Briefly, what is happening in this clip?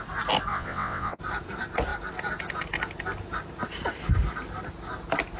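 A metal hoe striking the base of a large bamboo shoot and the soil around it.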